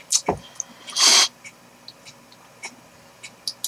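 A man's short, sharp breath through the nose about a second in, then a few faint computer mouse clicks near the end.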